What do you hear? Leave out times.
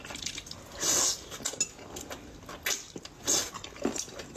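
Close-miked eating: chopsticks and spoons clicking and clinking against bowls and a metal soup pot, irregularly, with chewing sounds in between.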